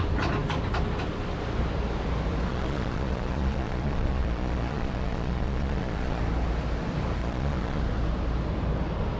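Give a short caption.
Boat's engine running steadily with a low drone, mixed with the rush of water along the hull and wind on the microphone.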